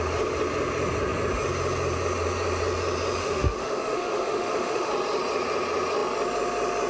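Hydraulic pump of a 1:12 remote-control hydraulic excavator running steadily, its low hum coming and going as the boom and bucket move under load. A single sharp click a little over three seconds in.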